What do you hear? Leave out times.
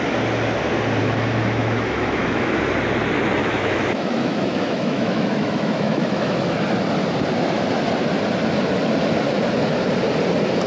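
Shallow rocky river rushing over small rapids: a steady, even rush of water.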